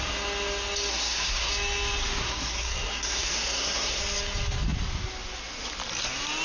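Aerosol spray paint can hissing in two short bursts of about a second each as lines are sprayed. Underneath is a steady machine drone whose pitch bends up and down in the second half.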